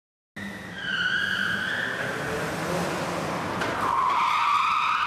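Drift car sliding sideways, its tyres squealing loudly over the engine; the sound starts suddenly about half a second in. The squeal shifts lower and grows louder about four seconds in.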